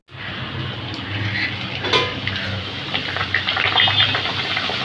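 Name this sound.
deep frying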